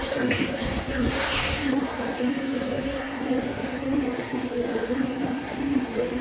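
Water running from a kitchen tap and splashing over a whole raw chicken as it is rinsed and turned by hand in the sink. The splashing is loudest from about a half to two and a half seconds in, then runs on more softly.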